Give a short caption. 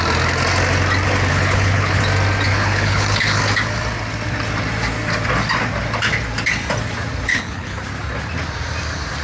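Zetor tractor's diesel engine running and moving off.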